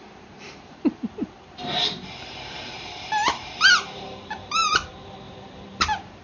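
Squeaker in a plush lamb toy being chewed by a Labrador puppy: three short, low squeaks about half a second in, then a run of louder, higher squeaks that swoop up and down in pitch.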